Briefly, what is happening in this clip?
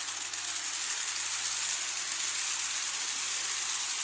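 N-scale model trains running on the layout's track: a steady, high whirring hiss from the small motors and the wheels on the rails, with a low steady hum underneath.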